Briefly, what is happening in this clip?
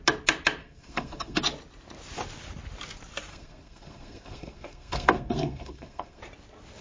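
Pneumatic impact wrench spinning on a strut-to-knuckle bolt, its pitch falling as it runs down.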